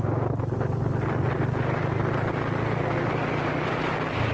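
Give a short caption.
Motorcycle engine running steadily while riding, with wind buffeting the microphone.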